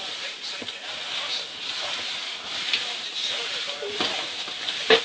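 A cloth rag wiped across a hard table top, a soft rubbing hiss, with a few light knocks.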